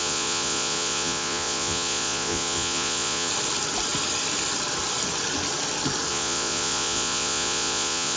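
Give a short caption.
Kitchen faucet running a steady stream of water into a stainless steel sink with soap suds.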